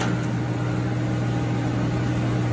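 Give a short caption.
A heavy diesel engine running steadily.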